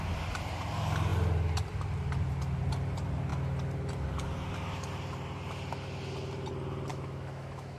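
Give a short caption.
Hooves of several walking horses clip-clopping on pavement.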